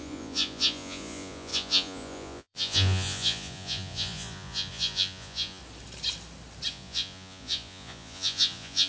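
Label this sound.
bird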